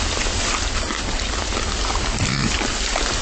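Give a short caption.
Wild hogs in a corral trap grunting and rooting at bait.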